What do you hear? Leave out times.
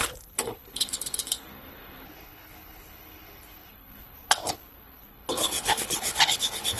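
Workshop handling of a worn, rusty hoof knife on a wooden bench.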